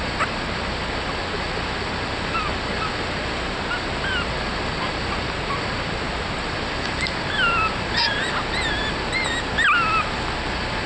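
Eighteen-day-old Yorkshire terrier puppies squeaking and whimpering: short, high-pitched, falling squeaks, a few scattered at first, then a bunch of them in the second half, the loudest near the end.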